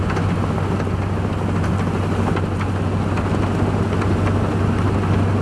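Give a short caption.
Diesel locomotive engine running at a steady low drone while its plow drives through deep snow.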